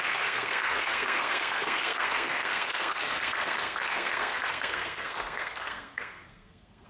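An audience applauding, a dense patter of many hands clapping that dies away about six and a half seconds in.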